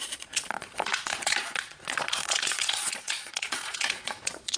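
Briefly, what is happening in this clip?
Thin clear plastic packaging bag crinkling and crackling as fingers handle it and work small toy pieces out of it: a dense, irregular run of sharp crackles.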